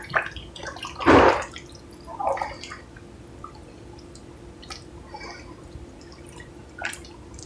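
Silicone spatula stirring a thick, creamy pasta mixture with a raw egg in a glass baking dish: faint wet squelches and scattered soft clicks, loudest about a second in.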